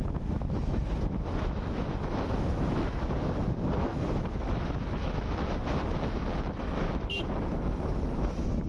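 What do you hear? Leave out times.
Wind rushing over the microphone while riding on a motorbike, with the engine and road noise running steadily underneath.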